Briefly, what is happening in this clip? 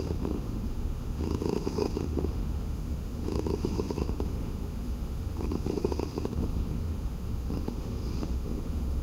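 Sleeping tabby cat purring softly.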